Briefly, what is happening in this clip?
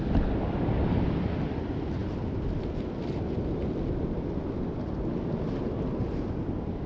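Wind buffeting the microphone over the wash of sea surf, a steady rushing noise.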